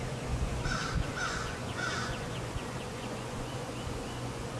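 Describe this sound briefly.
Crow cawing: two series of three harsh caws.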